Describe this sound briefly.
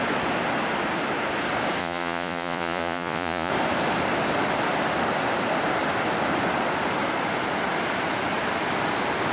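Ocean surf breaking and washing up on a sandy beach: a steady rushing hiss without pauses.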